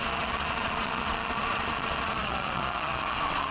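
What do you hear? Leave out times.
Racing kart's two-stroke engine at full race pace, heard from on board over a steady rush of wind.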